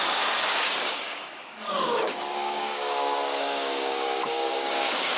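Loud rushing vehicle noise, then a horn dropping in pitch and settling into a long steady blast of about three seconds over continued traffic noise.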